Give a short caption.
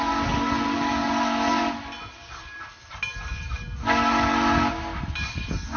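Steam locomotive whistle of Frisco No. 1630, a 1918 Baldwin 2-10-0 Decapod, blown as a chord of several notes in separate blasts.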